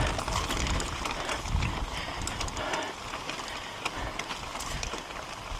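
Mountain bike rolling over a rough dirt trail: tyres on loose dirt and a run of knocks and rattles from the bike over bumps, over a low rumble. It gets quieter in the second half as the ground flattens out.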